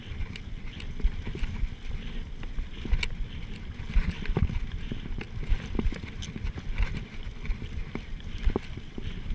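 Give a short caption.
Mountain bike ridden fast over a bumpy dirt forest track, heard from a chest-mounted GoPro: a steady low wind rumble on the microphone, with frequent knocks and rattles as the bike goes over bumps.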